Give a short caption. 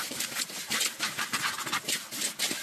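Dry grain being stirred and swept around a large steel wok, a rapid, irregular rustling and scraping of kernels against the metal as they are dry-roasted.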